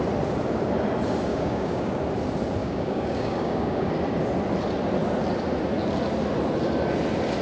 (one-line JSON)
{"title": "paris, musee du louvre, visitors", "date": "2009-12-12 13:34:00", "description": "in the museum, atmosphere of footsteps and voices of vistors in the grande galerie\ninternational cityscapes - topographic field recordings and social ambiences", "latitude": "48.86", "longitude": "2.34", "altitude": "46", "timezone": "Europe/Berlin"}